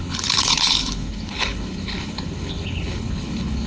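A bite into a fried kerupuk (Indonesian cracker): one loud, crackling crunch about half a second in that lasts under a second, followed by a few quieter crunches as it is chewed.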